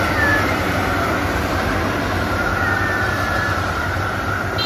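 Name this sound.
combine harvester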